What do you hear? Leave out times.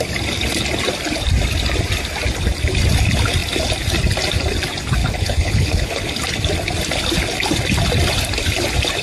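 Water from a pool's waterfall spout pouring steadily into the pool, splashing on the surface.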